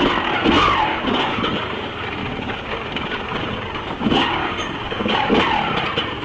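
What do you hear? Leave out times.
Off-road dirt bike engine running under load, its revs swinging up and down repeatedly as the throttle is worked.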